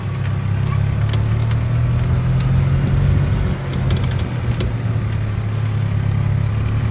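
Engine of a golf-cart-style utility vehicle running steadily at a low, even hum while driving across grass, with a few sharp clicks and rattles about a second in and again around three and a half to four and a half seconds in.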